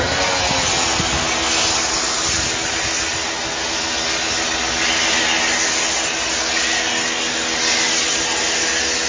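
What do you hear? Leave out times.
Pressure washer running with a snow foam lance, spraying foam.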